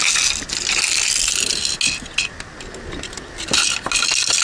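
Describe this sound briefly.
Metal tackle clinking and rattling in irregular bursts as a jerkbait's treble hooks are worked free from a pike's jammed jaws.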